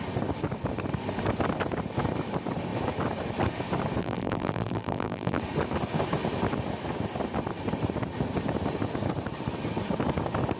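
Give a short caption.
Indian express passenger train running at speed, heard from aboard a coach: a steady rumble of wheels on rail with rapid clickety-clack of the wheels over rail joints.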